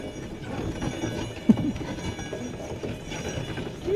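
Hooves of two horses clip-clopping on a packed snow track as they pull a sleigh, with the rumble and rattle of the moving sleigh. There is one brief, louder pitched sound a little before halfway.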